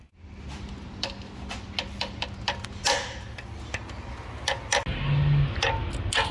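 A hammer tapping a metal-shank screwdriver used as a chisel against a stuck Torx bolt on a diesel engine's fuel rail, driving it round to crack it loose: about a dozen sharp metallic taps at an uneven pace.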